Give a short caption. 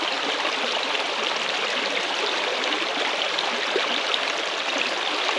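Steady rushing of running water, like a stream, with no breaks or separate events.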